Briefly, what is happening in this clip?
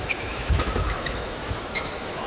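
Badminton rackets striking a shuttlecock in a fast doubles rally.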